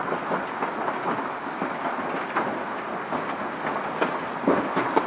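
Heavy hail falling: hailstones clattering densely on pavement, leaves and a parked car, with a few louder strikes near the end.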